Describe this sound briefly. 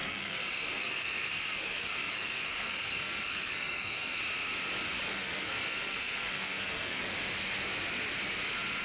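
GWS Slow Stick electric RC plane's motor and propeller running steadily in flight, heard close up through the onboard key chain camera's microphone: a constant high whine over a rushing noise of airflow.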